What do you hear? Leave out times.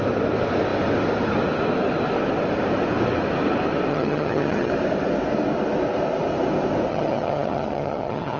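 Alstom Citadis 402 tram approaching and passing close by.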